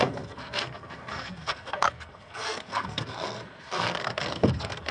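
Irregular scraping and rustling in the cockpit of a Finn dinghy as the sailor shifts his weight, his clothing and gear rubbing against the hull, with louder swishes about two, three and four seconds in and a dull knock near the end.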